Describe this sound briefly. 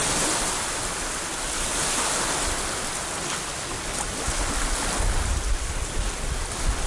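Small bay waves lapping and washing up onto a sandy, rocky beach, in slow rising and falling washes.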